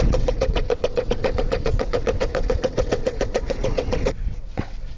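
Longboard wheels rolling fast over a concrete sidewalk: a rapid, even clatter of about ten beats a second over a steady hum. It stops abruptly about four seconds in, leaving a few light scuffs and clicks.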